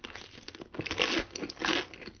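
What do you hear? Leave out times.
Close-miked chewing of a fried Korean corn dog with its crisp, sugar-coated batter crust and cheddar cheese sauce: rapid, irregular crunching.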